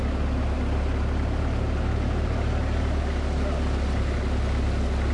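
A small boat's motor running steadily, a low drone with a hiss of water and air over it as the boat moves through floodwater.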